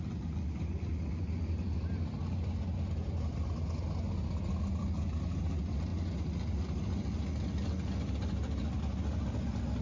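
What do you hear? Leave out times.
A field of dirt-track race cars, modifieds and stock cars, running laps together on a dirt oval.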